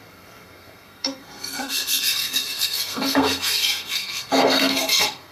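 A utensil scraping a cooking pot: after a short click a second or so in, a run of rasping scrapes that is loudest near the end and then stops.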